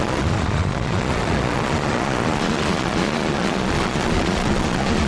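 Surf breaking on the beach with wind buffeting the microphone: a loud, steady rush with a heavy low rumble. It cuts off suddenly near the end.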